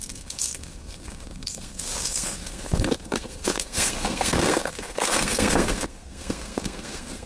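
Gloved hands handling fishing gear right at the camera, with a glove rubbing against the microphone: rustling and a run of sharp clicks and knocks, the loudest about four and a half seconds in.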